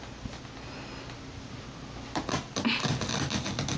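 Carpet knife cutting along a row through the backing of a nylon frieze carpet. After about two seconds of near-stillness, a quick run of crisp snapping clicks starts as the blade works through the backing.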